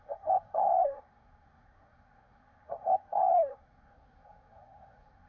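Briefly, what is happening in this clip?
Spotted dove cooing in a steady series.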